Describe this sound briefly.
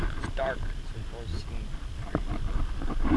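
Several sharp knocks and handling noises in a metal boat.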